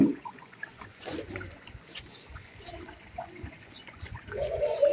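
Pork pieces simmering in hot lard in a large steel pot, bubbling with scattered small pops and crackles. A short louder sound comes just after the start and another near the end.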